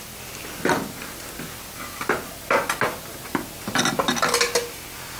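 Scattered light metallic clinks and knocks of steel tools and bar stock being handled in a blacksmith's shop: single strikes about a second apart, then a quick rattling cluster about three and a half seconds in.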